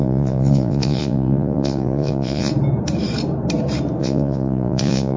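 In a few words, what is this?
vegetable peeler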